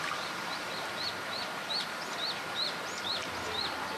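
A small bird calling in a rapid series of short, high chirps, about three a second, over steady outdoor background noise.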